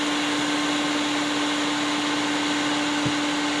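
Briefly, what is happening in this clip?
Electric food processor running steadily with a constant motor whine over a whirring hiss.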